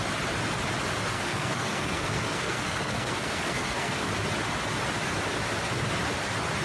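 Steady rushing noise, even throughout, with no distinct sounds standing out.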